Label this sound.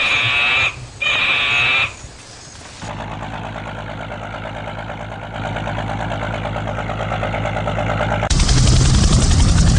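boat engine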